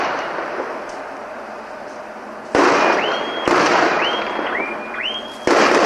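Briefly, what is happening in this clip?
A run of railway detonators (fog signals) going off one after another under a diesel locomotive's wheels.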